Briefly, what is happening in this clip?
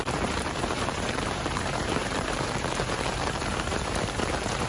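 Torrential rain pouring down steadily onto a street and bridge, with the low running of cars and a bus in slow traffic on the wet road underneath.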